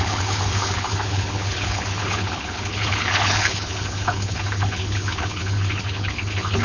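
Flour-coated tofu pieces deep-frying in very hot oil: a steady sizzle with scattered crackles and pops.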